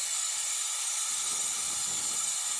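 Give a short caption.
Harbor Freight electric tile saw running with a steady high motor whine.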